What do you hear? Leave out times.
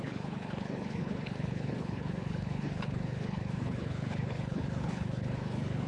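Lawn mower engine running steadily.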